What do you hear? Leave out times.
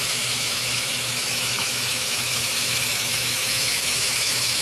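Sliced bell peppers and red onion sizzling steadily in hot oil in a steel pan with browned chicken pieces, being stir-fried.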